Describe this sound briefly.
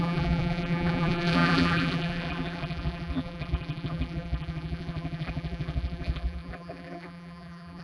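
Motorcycles running along a road, with wind noise.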